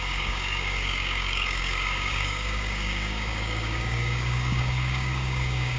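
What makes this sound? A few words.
engine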